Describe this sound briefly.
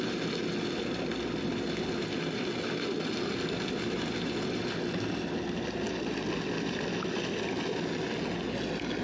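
Sportfishing boat's engine running with a steady, unbroken drone.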